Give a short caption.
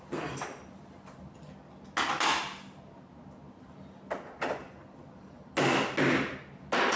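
Hand staple gun firing about six sharp shots, mostly in quick pairs, while fastening fabric to the bed base, with lighter clicks and handling knocks between.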